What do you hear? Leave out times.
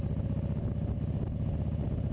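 Kawasaki Vulcan Voyager VN1700's V-twin engine running steadily at cruising speed, with wind rush, its note rising slightly and easing off again.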